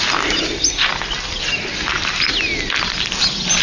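Birds calling outdoors, with short chirps and one falling whistled call about two and a half seconds in, over light footsteps on dry grass.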